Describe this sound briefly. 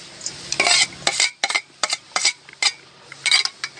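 Metal plate knocking and scraping against the rim of a stainless steel mixing bowl as shredded green mango is pushed off it into the bowl.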